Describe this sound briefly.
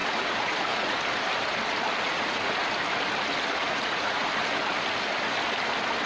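Small forest stream running steadily over mossy rocks in a little cascade, an even, unbroken rush of water.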